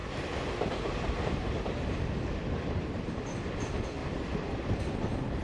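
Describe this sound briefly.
Passenger train running through a tunnel, its wheels clattering over the rail joints in a dense, enclosed rumble.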